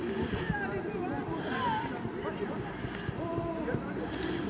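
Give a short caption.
Indistinct shouts and calls from young rugby players and sideline spectators, several voices overlapping at a distance with no clear words.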